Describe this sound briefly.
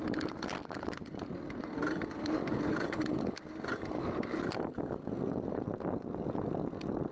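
Bicycle rolling over pavement, heard from a camera mounted on the bike: steady tyre and road noise with rattling knocks from the frame and mount over bumps.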